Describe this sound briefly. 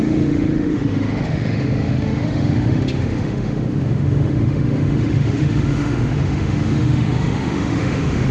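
Street traffic: the engines of cars and a bus running and passing close by, a steady rumble throughout.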